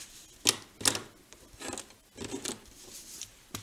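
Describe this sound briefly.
Nuvo gold marker pen drawn along the edge of a card, with a few sharp clicks and short scratchy rustles of pens and card being handled.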